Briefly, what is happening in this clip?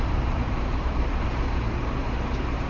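City street traffic.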